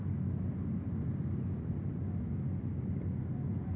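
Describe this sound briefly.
A group of motorcycle engines rumbling steadily, heard from inside a car.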